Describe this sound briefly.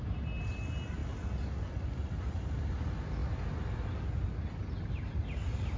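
Outdoor street ambience: a steady wash of road traffic with a low rumble underneath, and no single sound standing out.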